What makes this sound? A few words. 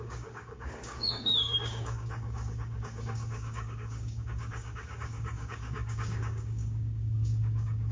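dog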